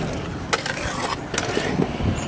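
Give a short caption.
Stunt scooter wheels rolling and clacking on concrete ramps, with several sharp knocks from the deck and wheels hitting the surface. The wheel has a chunk out of it and its bearings are shot. Wind buffets the microphone throughout.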